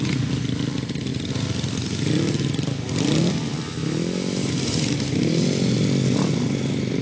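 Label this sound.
motorcycle engine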